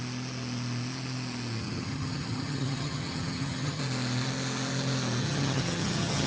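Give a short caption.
Modified diesel pulling tractor running at full throttle while pulling the sled, growing steadily louder.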